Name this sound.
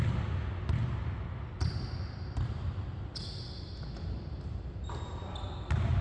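basketball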